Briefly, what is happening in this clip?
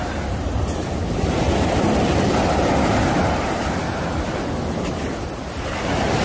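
Small waves breaking and washing up a sand-and-shingle beach.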